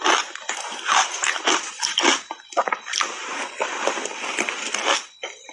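Close-miked crunching of shaved ice coated in matcha powder as it is bitten and chewed: a rapid run of crisp crunches with short pauses between them.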